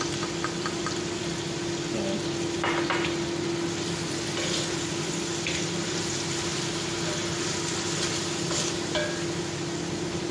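Chicken cubes sizzling in a hot wok in soy and fish sauce, stirred with a spatula that knocks and scrapes against the pan now and then, the sharpest knocks about two and a half seconds in. A steady low hum runs underneath.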